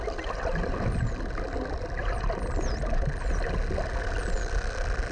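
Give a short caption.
Bottlenose dolphins whistling underwater: several short, high whistles that glide up and down in pitch. They sit over a louder steady low drone of underwater noise.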